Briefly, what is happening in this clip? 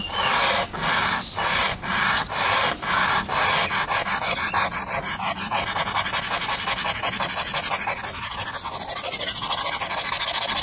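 Hand sanding of red paint: rhythmic rubbing strokes that quicken into denser scrubbing. After a short pause, a bench buffing machine spins up with a rising whine and runs steadily with a high steady tone while a small brass tube is buffed on its wheel; this machine is the loudest sound.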